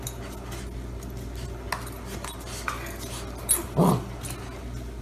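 Bernese mountain dog puppy giving one short bark that falls in pitch, about three and a half seconds in, over a steady low hum with a few faint clicks.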